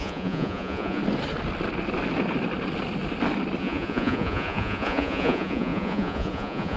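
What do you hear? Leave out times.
Mountain bike tyres rolling through snow on a trail, a continuous crunching hiss with occasional knocks and rattles from the bike over bumps, and some wind on the microphone.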